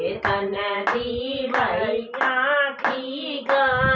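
Women singing a Hindi devotional bhajan unaccompanied, keeping time with steady hand claps about every two-thirds of a second.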